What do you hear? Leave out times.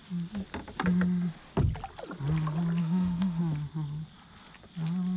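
A man's low voice muttering in short indistinct phrases over a steady high buzz of insects.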